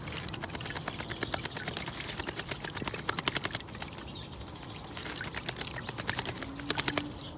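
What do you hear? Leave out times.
Eurasian blackbird bathing in a shallow bird bath.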